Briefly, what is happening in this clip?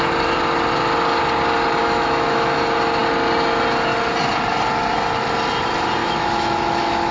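Plastic granule (gitti) extruder running, its electric drive and reduction gearbox turning the screw: a steady mechanical drone with several constant whining tones.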